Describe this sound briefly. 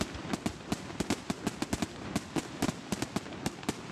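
Aerial fireworks display.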